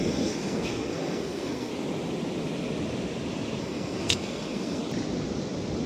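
Ocean surf washing through the shallows with wind on the microphone, a steady rushing noise. A short sharp click a little past four seconds in.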